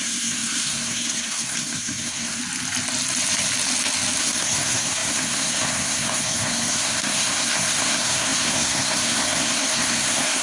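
Square stuffed wheat-and-rava pastries sizzling steadily as they deep-fry in hot oil, the sizzle growing a little louder about three and a half seconds in.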